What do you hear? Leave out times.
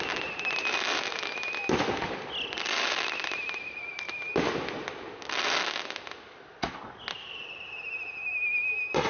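Professional fireworks display.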